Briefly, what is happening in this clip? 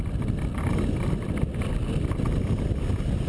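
Airflow buffeting the microphone of a camera mounted on a hang glider in flight: a loud, steady low rumble of wind noise.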